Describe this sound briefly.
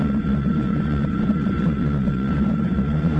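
Steady loud wind and road rumble on an action camera's microphone riding on a moving e-bike, with a thin steady whine running over it.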